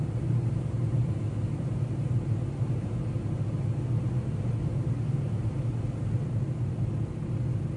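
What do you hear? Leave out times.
A gas furnace running with its burners lit and inducer fan on: a steady low rumble. The gas valve's regulator is being turned down, lowering manifold pressure from about 3.8 toward 3.2 inches of water column, which the technician says makes the burners quieter.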